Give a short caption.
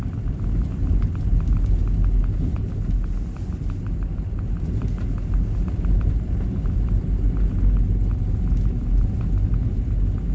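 Steady low rumble of a car driving on a snow-covered road, heard from inside the cabin: tyre and road noise mixed with the engine.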